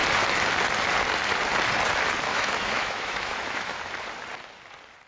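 Theatre audience applauding, the applause fading away over the last two seconds.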